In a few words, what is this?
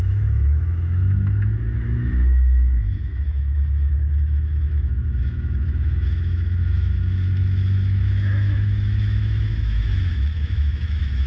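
car engine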